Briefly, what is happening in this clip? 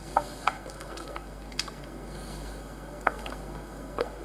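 A saucepan of warm milk and a wooden spatula being handled and stirred.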